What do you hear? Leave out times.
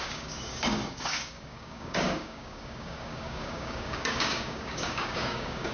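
Commercial pre-rinse spray nozzle hissing steadily as it sprays water onto stainless steel pots and pans, with frequent clanks and knocks of metal pans and dishes being handled.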